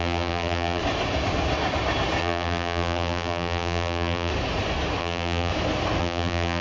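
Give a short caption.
Railroad tank cars of a long freight train rolling past: a steady rumble and clatter of steel wheels on the rails.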